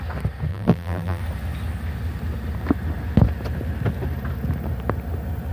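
Pickup truck engine idling as a steady low rumble, with a few short sharp knocks, the loudest about three and a half seconds in.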